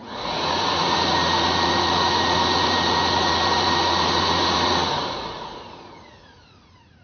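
Eureka commercial upright vacuum cleaner with a 7.0 amp motor switched on, coming up to speed within a second and running with a steady whine for about five seconds. It is then switched off and winds down with a falling whine. It runs very smooth on its freshly replaced beater-bar belt.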